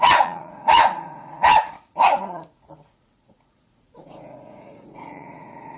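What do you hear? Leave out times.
An angry Chihuahua growling in long, steady rumbles, broken by about a dozen short, sharp barks that come singly or in quick runs of two or three.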